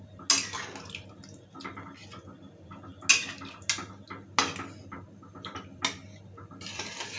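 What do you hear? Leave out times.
Metal spatula scraping and knocking against a metal kadhai in irregular strokes, stirring a thin, watery curry of soya chunks and potatoes.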